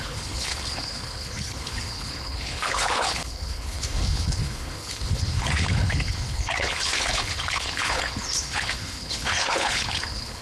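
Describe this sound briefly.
Hands splashing and sloshing in shallow muddy pond water while feeling for fish, in scattered bursts.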